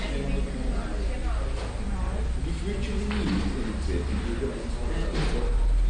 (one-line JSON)
{"title": "vienna, josefstätterstrasse, coffee house - wien, josefstätterstrasse, cafe haus", "date": "2008-05-20 23:49:00", "description": "cityscapes, recorded summer 2007, nearfield stereo recordings", "latitude": "48.21", "longitude": "16.35", "altitude": "198", "timezone": "Europe/Berlin"}